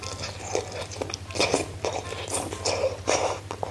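A person eating soft strips of spicy hot pot food, with wet slurping and chewing mouth sounds coming in irregular bursts.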